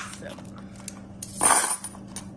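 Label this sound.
coins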